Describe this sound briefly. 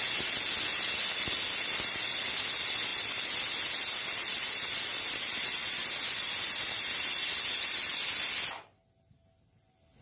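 Hawkins pressure cooker whistling: steam hissing out under the lifted weight valve, a loud high hiss in two long releases with a short silent break between them. These are the two whistles that tell the pulao rice inside has reached pressure and is cooked.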